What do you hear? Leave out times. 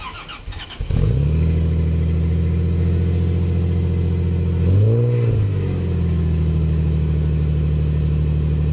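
A 2001 Lexus IS300's 2JZ-GE inline-six cold-starting in freezing weather.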